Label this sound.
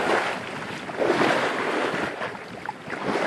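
bow wave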